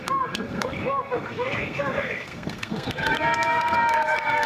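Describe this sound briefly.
Voices: the track announcer over the public-address system and people talking, with some long drawn-out notes.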